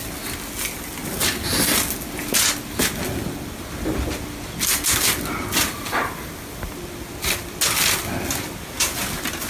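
A cat playing on a quilted comforter: irregular soft rustles and scuffs of fabric as it pounces and scrabbles, with a few sharper brushes about halfway through.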